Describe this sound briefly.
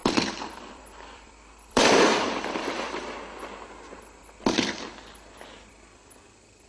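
Fireworks going off.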